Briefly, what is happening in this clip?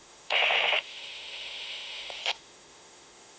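Fire radio scanner receiving two short keyed transmissions with no words. Each opens with a click into a hiss of open carrier and ends in a sharp squelch-tail crack.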